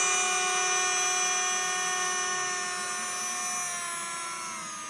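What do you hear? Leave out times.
Electric ducted-fan motors of a model Boeing 777 airliner whining steadily with a stack of high tones.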